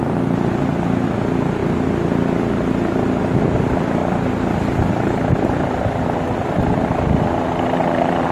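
A helicopter flying low on its approach to land, its rotor beating steadily, with a few brief low thumps midway.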